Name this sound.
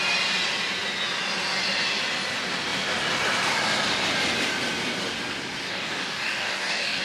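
train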